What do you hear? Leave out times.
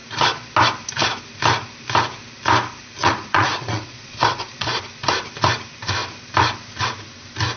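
Kitchen knife chopping green pepper on a wooden cutting board.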